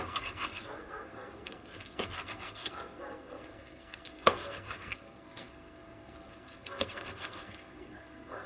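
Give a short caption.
Kitchen knife slicing boiled beef tongue on a wooden cutting board: soft cutting strokes, with a few sharp taps of the blade on the board. A faint steady hum runs underneath.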